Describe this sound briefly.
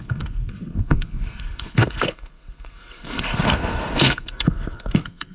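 Handling sounds: a string of sharp knocks and clicks scattered throughout.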